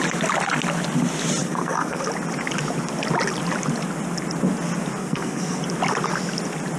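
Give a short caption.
Kayak paddle strokes: the blades dip and pull through the river water, splashing and dripping in uneven runs.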